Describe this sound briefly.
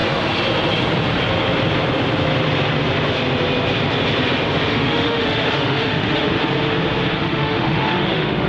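Boeing 777 freighter on final approach with landing gear down, its two GE90 turbofans at approach power passing low overhead: a loud, steady jet roar with a tone that slowly falls in pitch as the aircraft goes by and moves away.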